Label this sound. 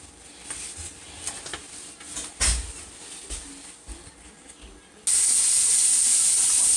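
water tap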